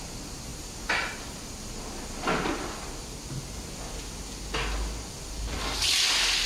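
Wet wash mitt wiping across a foam-covered car roof: short swishing strokes about every second and a half, then a longer, louder hiss near the end.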